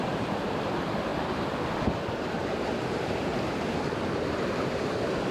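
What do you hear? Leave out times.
Mountain creek water rushing steadily.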